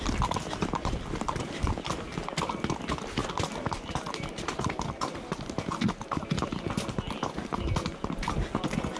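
Horses walking on a stony dirt trail, hooves clip-clopping in an uneven run of knocks.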